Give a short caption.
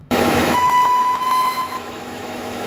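Metal lathe running, a carbide insert tool turning a spinning metal bar and peeling off long stringy chips, with a steady whine from the machine.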